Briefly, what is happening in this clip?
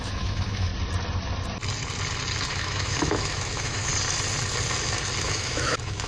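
Hot oil sizzling steadily in the wells of a kuzhi paniyaram pan as spoonfuls of idli batter are dropped in to fry.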